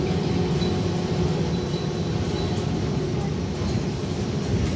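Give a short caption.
Cabin noise of a VMZ-5298.01 trolleybus under way: a steady rumble of the running gear and tyres on the road, with a few short, sharp rattles of the body.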